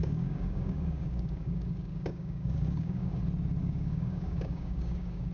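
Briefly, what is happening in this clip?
A Honda Z600's small two-cylinder engine running as the car drives.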